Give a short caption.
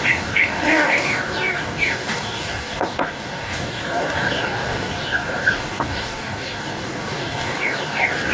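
Chickens clucking in short bursts against a steady outdoor background, with a few sharp single knocks of a knife on a wooden cutting board as meatballs are sliced.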